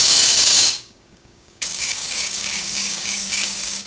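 Electric motors of a K'nex claw machine running: a loud hissing whir for about a second, a short pause, then from about two seconds in a steadier hum with a low tone and an even pulsing as the claw carriage travels sideways.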